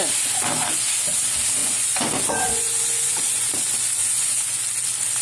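Hot oil sizzling steadily in a pan as food fries, a constant high hiss.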